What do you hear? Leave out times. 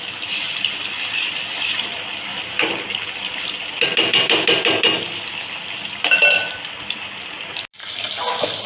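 Chicken pieces deep-frying in hot oil with curry leaves: a steady sizzling hiss full of small crackles.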